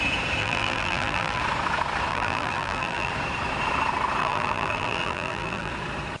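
Class 20 diesel locomotives, English Electric engines running, as a train of tube stock pulls away along the line; a steady, even noise. The sound cuts off suddenly near the end.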